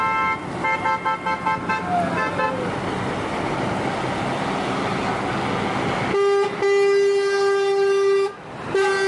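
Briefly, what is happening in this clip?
A convoy of semi-truck tractor units passing on a highway, sounding their horns over steady traffic noise.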